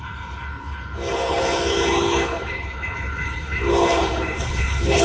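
Amtrak GE Genesis P42DC diesel locomotives sounding the horn for a grade crossing: a long blast, a short one, then another long one that carries on, over a deep engine rumble that grows louder as the train comes up to the crossing.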